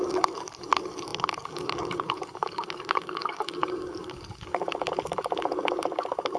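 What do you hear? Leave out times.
Muffled water sound picked up by a camera held underwater while snorkelling over a reef.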